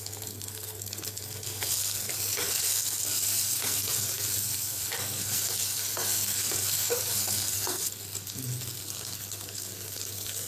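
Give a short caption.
White gourd sizzling in a steel pot while a steel ladle stirs it, clinking and scraping against the pot now and then.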